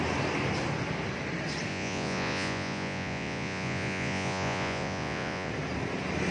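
Honda Verza 150's single-cylinder engine idling steadily through its stock muffler.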